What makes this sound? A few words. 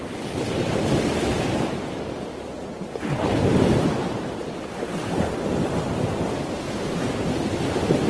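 ocean waves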